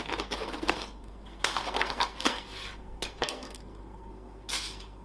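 Plastic food packaging, a tray of raw meatballs with its lid, crinkling and crackling as it is handled and opened, in several short bursts.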